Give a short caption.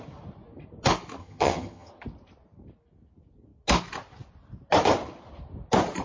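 Hi Point 995 9mm semi-automatic carbine fired as single shots at an uneven pace, about twenty in the span, each a sharp crack with a short echo after it.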